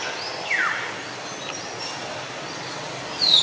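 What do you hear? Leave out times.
Birds calling.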